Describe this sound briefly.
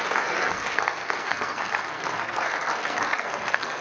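Audience applauding: steady, dense clapping.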